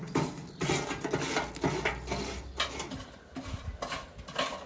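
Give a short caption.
Hollow pressed charcoal briquettes being shifted in a steel grill box with metal tongs.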